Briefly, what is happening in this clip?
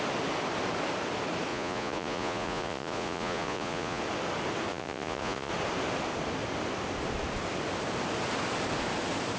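Heavy storm surf breaking on a rocky shore.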